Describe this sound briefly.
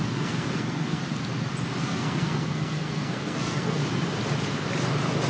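Steady low rumble of background noise with a few faint ticks.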